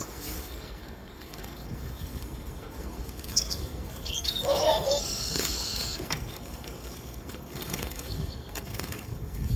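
Small songbirds chirping a few times around the middle, followed by a brief high trill, over a low rumble.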